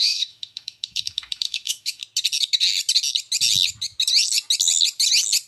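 Recorded swiftlet lure call played through a pair of horn tweeters: a shrill, fast twittering made to sound like swiftlets in courtship. It starts as scattered ticks and chirps and becomes dense, unbroken twittering from about two seconds in.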